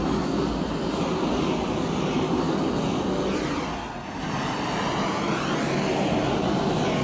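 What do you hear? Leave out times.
Handheld gas torch flame rushing steadily as it is swept over freshly poured epoxy resin to pop the surface air bubbles.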